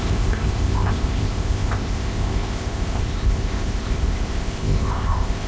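Steady mains hum with low hiss, and a few faint short ticks.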